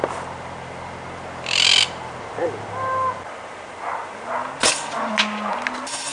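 A monk parakeet's squawk about a second in, then the single sharp crack of a PCP air rifle shot, the loudest sound, about four and a half seconds in, with a fainter click half a second later.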